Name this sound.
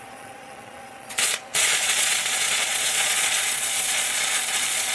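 arc welder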